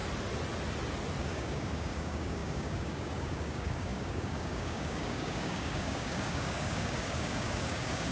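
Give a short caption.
Fast-flowing muddy floodwater rushing: a steady, unbroken rushing noise.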